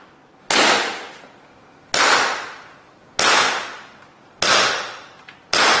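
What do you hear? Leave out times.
Sig Sauer P226 gas blowback gel blaster firing single shots in steady succession.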